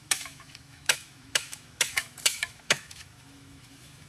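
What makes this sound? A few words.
machete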